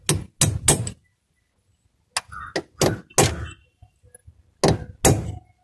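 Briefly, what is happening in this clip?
Hammer blows on a steel chisel chipping an old cast-iron dry cylinder liner out of a four-cylinder diesel engine block.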